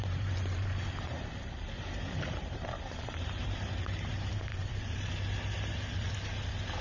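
Two-door Jeep Wrangler's engine running at a steady low drone as it crawls slowly over a muddy, rocky trail, with scattered sharp clicks and a louder rush of noise near the end.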